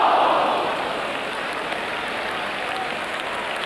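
Football stadium crowd reacting to a goalkeeper's save: a surge of crowd noise at the start that dies down to a steady murmur.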